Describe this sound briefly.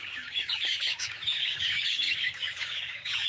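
A large flock of budgerigars chattering and chirping together, a dense, unbroken mass of overlapping high, short calls.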